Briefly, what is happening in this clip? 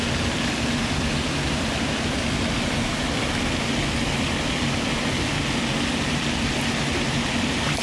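Steady low outdoor rumble with a faint steady hum, broken by a few brief clicks.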